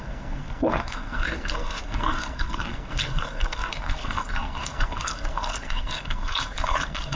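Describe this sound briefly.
Close-miked chewing and crunching of frozen bottle-shaped jelly, with crisp bites breaking off hard pieces.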